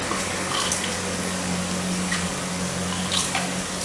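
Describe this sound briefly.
Wet chewing and biting of raw lamb heart: scattered small moist clicks and smacks, over a steady low hum.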